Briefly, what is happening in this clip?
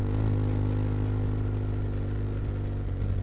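BMW F800ST's parallel-twin engine running through a Blue Flame twin-port exhaust with both baffles in, as the bike rides and accelerates through town.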